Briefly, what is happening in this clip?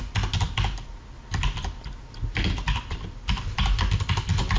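Typing on a computer keyboard: a fast run of keystroke clicks.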